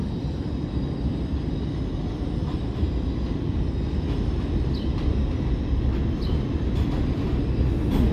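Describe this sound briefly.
A New York City Subway R142 train arriving on an elevated line.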